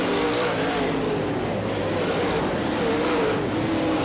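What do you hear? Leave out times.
Dirt super late model race cars' V8 engines running hard as the pack slides through a turn.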